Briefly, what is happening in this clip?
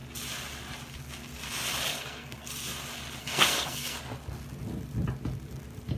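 Soapy sponge squeezed and kneaded by hand in a sink of foam and soapy water.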